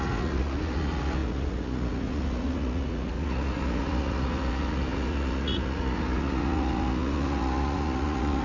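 Kawasaki Z250's parallel-twin engine pulling the bike along at a steady cruise, with wind noise rushing over the microphone. The engine note eases down about a second in, then holds level.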